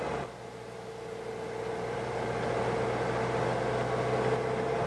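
Car engine and road noise while driving, a steady hum that drops suddenly about half a second in and then builds steadily louder.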